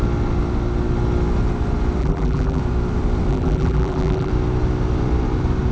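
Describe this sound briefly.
Motorcycle engine running under way at a steady pitch, over a heavy low rumble of wind and road.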